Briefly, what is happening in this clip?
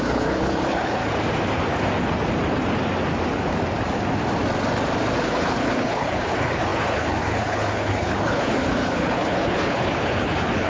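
Yamaha Serow 250's single-cylinder four-stroke engine running under way.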